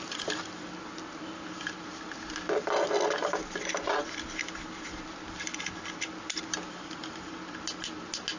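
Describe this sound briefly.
Hard plastic clicking, knocking and rattling as a plastic LED camping lantern is handled and turned over on a table.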